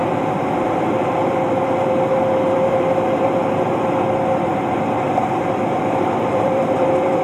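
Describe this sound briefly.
Inside a moving city bus: steady engine and road noise with a constant whining hum, unchanging throughout.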